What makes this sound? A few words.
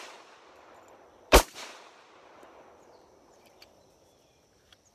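pistol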